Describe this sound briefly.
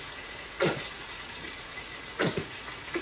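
Plastic squeeze bottle of barbecue sauce being squeezed, the sauce sputtering and squirting out in about eight short bursts.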